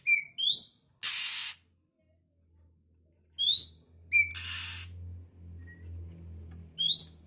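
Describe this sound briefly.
A juvenile Oriental magpie-robin calling over and over, calling for companions: runs of short, rising whistled notes broken by several longer harsh rasping calls.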